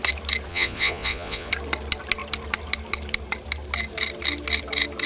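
Rapid, rhythmic scraping strokes underwater, about four or five a second, from a diver scrubbing reef rock clean to prepare it for epoxying coral. The strokes stop shortly before the end.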